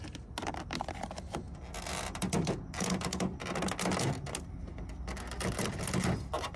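A knife cutting through a raw spiny lobster tail's shell on a stainless steel surface: crunching, cracking clicks in several short clusters.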